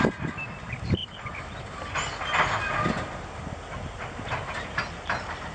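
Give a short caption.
Freight wagons and a diesel-electric locomotive moving slowly during shunting, with irregular bursts of clanking and rattling from the wheels and couplings over a steady low rumble.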